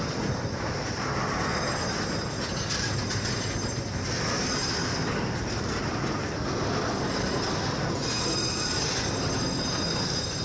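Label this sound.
train wheels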